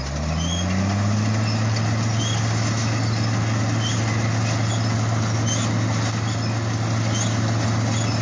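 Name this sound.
combine harvester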